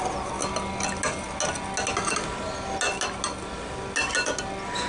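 Metal spoon clinking against a glass bowl while stirring salt into water to dissolve it for brine: a string of irregular light clinks.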